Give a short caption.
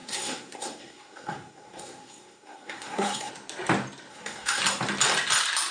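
Metal jaws and band of a Merle adjustable clamp clicking and clinking irregularly as they are shifted and lined up around a hexagon of wooden slats.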